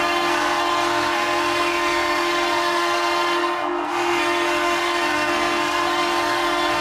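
Mississauga St. Michael's Majors ice hockey goal horn, a loud air horn sounding one long steady low note with a brief dip about three and a half seconds in.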